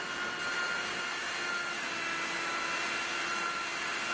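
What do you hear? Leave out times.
Radio-controlled model aircraft's motor and propeller running steadily in flight, heard from a camera mounted on the aircraft, a steady whine of several tones over rushing wind noise.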